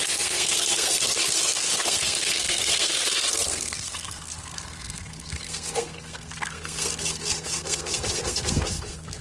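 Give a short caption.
Cleaning a small charcoal grill.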